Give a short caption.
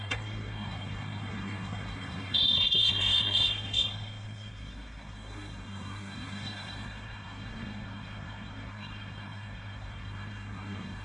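CAT tracked excavator's diesel engine running steadily under load as it digs sand, its note swelling and easing with the work. A couple of sharp clicks or knocks are heard.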